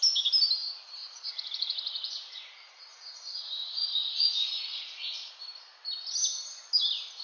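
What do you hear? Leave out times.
Stock recording of birdsong.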